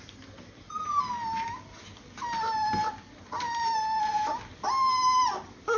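A young Entlebucher puppy whining: four drawn-out cries, each held at a steady pitch for under a second, then a short call that falls in pitch near the end.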